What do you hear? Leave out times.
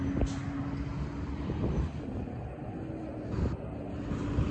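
Diesel semi-truck traffic going by.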